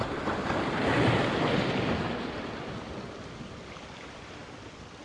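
Sea waves breaking and washing over the rocks of a breakwater, swelling to their loudest about one and a half seconds in and then slowly ebbing away.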